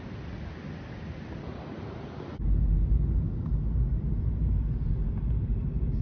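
Car driving along a road: an even hiss of wind and road noise, which cuts abruptly a little under two and a half seconds in to a louder, steady deep rumble of the car's cabin in motion.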